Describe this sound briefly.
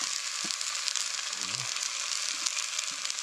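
Food sizzling in a hot cast-iron Dutch oven, a steady hiss with fine crackles, as sliced vegetables are scraped in from a cutting board.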